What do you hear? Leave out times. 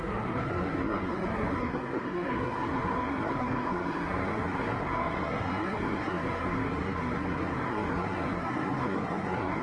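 JR 201 series electric train running, heard from inside a MoHa 201 motor car.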